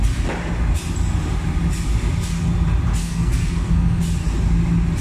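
Egg tray production line machinery running: a steady low hum with a pulsing drone, and short hisses coming irregularly every half second to a second.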